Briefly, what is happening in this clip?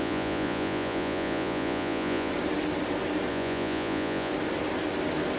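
Steady mechanical hum and whir of a Hyundai Kia SKT250MS CNC turning center running under power.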